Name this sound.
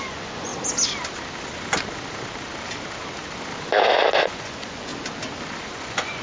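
two-way radio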